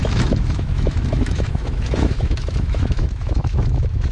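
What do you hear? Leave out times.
Wind buffeting the microphone of a camera riding on a harness-racing sulky behind a horse at speed: a steady low rumble with many short knocks and clatters from the hooves and the cart on the dirt track.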